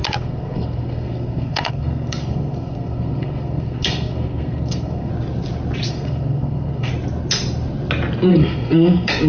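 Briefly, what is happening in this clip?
Close-up eating sounds.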